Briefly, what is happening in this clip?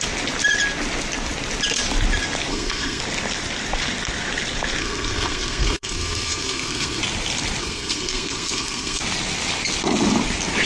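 Rain pattering on a flat mud-and-straw roof.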